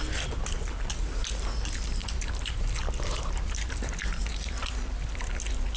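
Two people chewing mouthfuls of rice and curry eaten by hand, close to the microphone, with many short wet mouth clicks and smacks.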